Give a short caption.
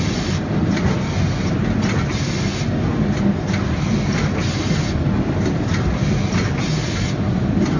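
Onion packing line with AFFELDT AVN 955 net clipping machines and a weigher running.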